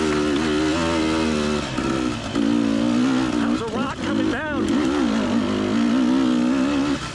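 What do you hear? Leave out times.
Dirt bike engine running on a trail, its revs rising and falling with the throttle.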